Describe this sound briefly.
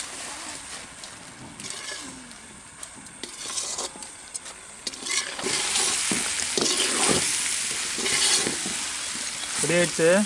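A metal ladle stirring and scraping chicken chukka around a large metal pot, with scattered scrapes. The masala sizzles as it fries dry.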